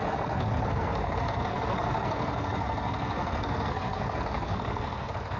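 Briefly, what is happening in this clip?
Cummins ISX inline-six diesel in a Kenworth T660 semi tractor idling steadily.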